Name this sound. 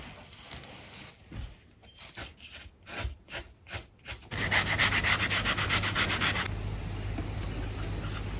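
wood carving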